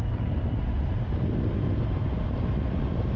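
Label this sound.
motorcycle engine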